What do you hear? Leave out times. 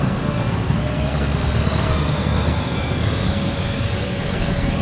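Small toy quadcopter's electric motors and propellers whining, the pitch wavering up and down as it comes down.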